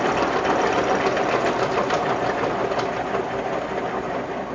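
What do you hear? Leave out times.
Electric coil-winding machine running steadily, its motor and drive whirring as it winds fine number 40 copper magnet wire onto a transformer bobbin.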